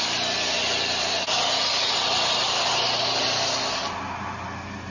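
Pressure washer jet hissing as it sprays down an electric scooter, with a brief break about one and a half seconds in. The spray noise falls away about four seconds in, leaving a quieter steady hum.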